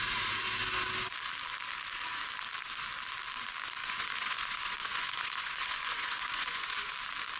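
Heavy rain falling: a dense hiss of drops with many fine crackles. Before it, a louder sound with a low rumble cuts off suddenly about a second in.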